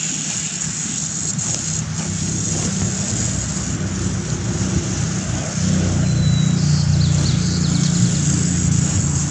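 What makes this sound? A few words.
hose nozzle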